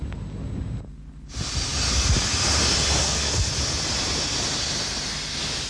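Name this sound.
steam locomotive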